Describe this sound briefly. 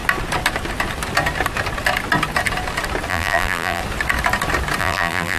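Light rain on a clay tile roof: a steady hiss with many irregular sharp drops tapping and dripping.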